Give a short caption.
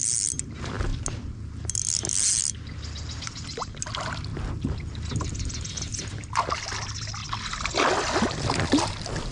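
Water splashing and lapping around a fishing kayak, with a steady low rumble and scattered short knocks and rustles of gear being handled on board.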